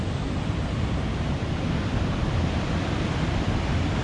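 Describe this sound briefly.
Mountain creek whitewater cascading through a narrow rock gorge.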